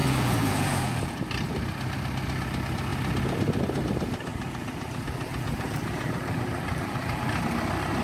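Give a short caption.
Engine of a small tracked crawler carrier running under load as it climbs a bank and drives onto the road.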